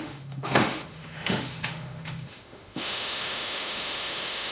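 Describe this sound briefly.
Hand ratchet wrench clicking and metal tools knocking on a go-kart frame as bolts are undone.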